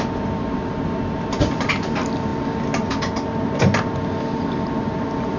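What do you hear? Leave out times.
Steady electrical hum of a train driver's cab.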